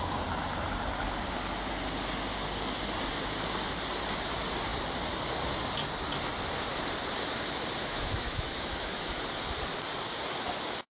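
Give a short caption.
High floodwater rushing and churning over a river weir: a steady, loud rush of water.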